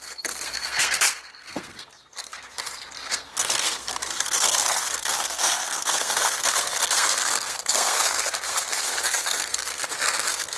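Parchment paper and plastic wrap crinkling and rustling as smoked fish is wrapped up by hand: scattered crackles at first, then steadier, louder crinkling from about three seconds in.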